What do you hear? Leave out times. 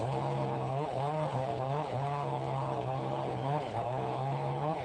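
Homemade engine-driven circular saw ripping a short log into boards, the engine and blade running continuously with the pitch rising and falling as the blade is loaded in the cut.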